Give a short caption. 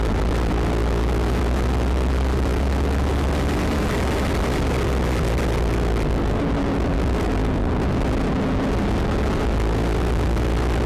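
Legends race car's 1250 cc Yamaha motorcycle engine heard from inside the cockpit at racing speed, its pitch rising and falling as the driver accelerates and lifts. The sound is very loud and overdriven, with wind buffeting on the microphone.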